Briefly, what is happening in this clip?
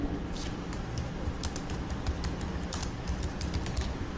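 Typing on a computer keyboard.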